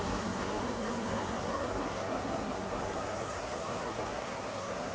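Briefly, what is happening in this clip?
Slow-moving diesel train passing close: the failed HST set, its leading power car 43160 going by, pushed from the rear by a Class 59 diesel locomotive. A steady engine drone.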